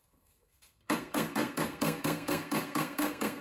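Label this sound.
hammer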